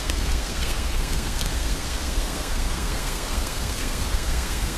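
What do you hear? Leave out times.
Steady heavy rain, with a constant low rumble underneath and a few sharp drop ticks now and then.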